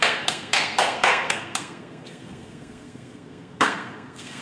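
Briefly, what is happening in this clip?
Hands patting a ball of fresh corn masa between the palms: a run of about fifteen sharp slaps that come faster as they go.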